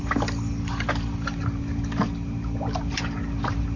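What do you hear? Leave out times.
Steady low hum of a boat motor, with scattered light clicks and knocks on the boat.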